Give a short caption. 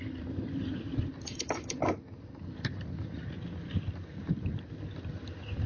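Tandem mountain bike riding a rough dirt singletrack: steady low wind and tyre rumble on the bike-borne microphone.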